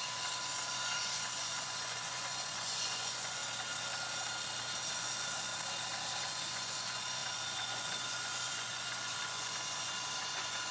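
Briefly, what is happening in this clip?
Horizontal band sawmill running steadily as its blade cuts through a mahogany log.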